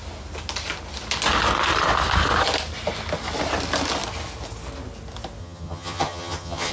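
Plastic mailer bags and a cardboard box crinkling and rustling as they are handled, loudest for about a second and a half from just before one and a half seconds in, then softer rustles and small knocks.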